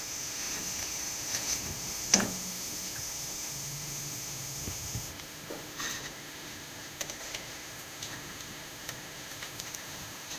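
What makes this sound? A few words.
deep frying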